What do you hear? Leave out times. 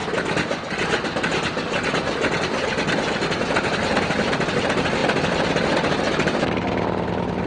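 North American T-28 Trojan's radial engine being started.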